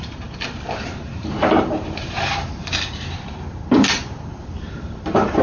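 Hand tools and a coil of galvanized wire being handled on a workbench: a few clinks and clatters with rustling between, and one sharper click about four seconds in.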